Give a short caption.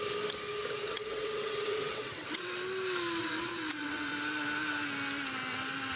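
Small electric gear motors of a toy RC excavator whining as it works.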